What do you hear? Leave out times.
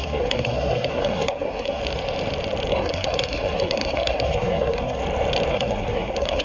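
Steady rush of wind over a road cyclist's action-camera microphone while riding at speed, with road noise beneath.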